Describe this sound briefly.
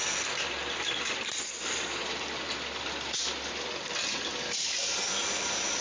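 Small plastic-bottle blow-molding machine running, with a steady mechanical noise broken by frequent sharp metallic clanks and clicks at irregular intervals, and a few brief hissing stretches.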